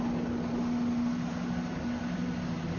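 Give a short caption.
Greater Anglia Class 170 Turbostar diesel multiple unit running through the station.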